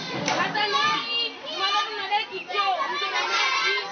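Many children's voices talking and calling out at once, an overlapping hubbub of schoolchildren with no single voice standing out.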